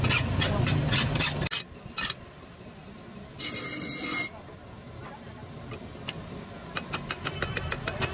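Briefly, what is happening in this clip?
Blacksmith's workshop sounds in short cuts. First a steady low motor hum with quick light metal taps.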